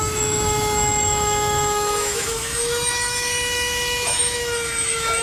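Dremel rotary tool running at high speed with a steady whine, drilling into the ends of cracks in a camper ceiling to stop them spreading. Its pitch sags slightly for a couple of seconds early on as the bit bears into the material, then comes back up.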